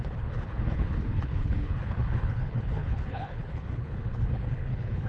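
Steady low rumble of wind and movement noise on the microphone of a camera travelling along with runners on an outdoor track, with a brief faint voice partway through.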